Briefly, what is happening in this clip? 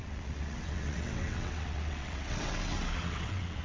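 Road traffic.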